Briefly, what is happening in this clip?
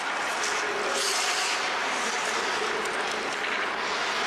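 Indoor ice rink sound of hockey practice: a steady, loud hall noise with skate blades scraping the ice, a few sharp stick-and-puck knocks, and voices.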